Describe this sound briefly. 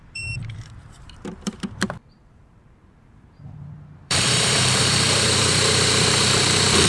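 Do-it-yourself build sounds.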